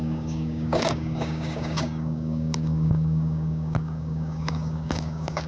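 A nylon-string classical guitar's last chord rings out and slowly fades with no new notes. Over it come a few scrapes and then sharp clicks and knocks, two of them loud near the end, as the recording phone is handled and moved.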